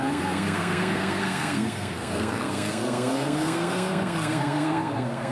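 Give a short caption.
Bilcross race cars' engines revving hard and dropping over and over as the cars slide one after another through a corner.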